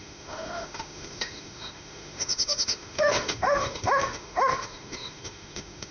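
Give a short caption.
Dog barking loudly in three volleys of quick barks.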